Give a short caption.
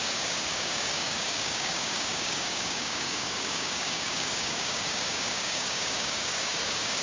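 Connestee Falls waterfall: a steady, unbroken rushing hiss of falling water.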